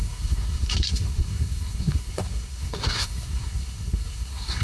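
Low rumble of a handheld camera being moved about, with a few scattered rustles and knocks from someone shifting over wooden attic joists and insulation.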